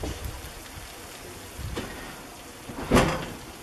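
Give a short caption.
A freshly broiled spaghetti and Swiss cheese casserole sizzling in its glass baking dish: a steady hiss, with a few short knocks.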